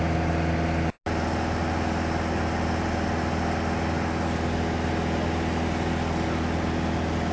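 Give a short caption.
Light touring aircraft's engine and propeller droning steadily inside the cabin in cruise flight, with a strong low hum.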